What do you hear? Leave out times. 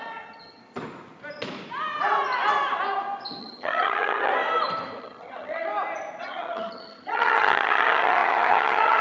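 A volleyball rally in a school gym: the ball is struck again and again with sharp smacks that echo in the hall, while players shout calls throughout.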